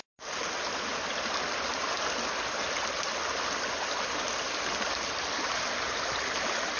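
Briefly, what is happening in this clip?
Caney Fork River in flood, its muddy, rain-swollen water rushing past in a strong current: a steady wash of moving water. It is broken by four brief dead-silent gaps.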